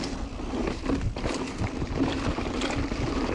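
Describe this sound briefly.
Mountain bike ridden over rough, rocky singletrack: tyres and frame rattling and knocking over rocks, with wind buffeting the camera's microphone.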